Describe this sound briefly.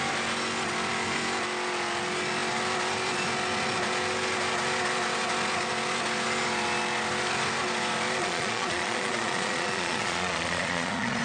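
Rock buggy's engine revving hard under load as it crawls up a rocky hill climb. The revs are held high and steady.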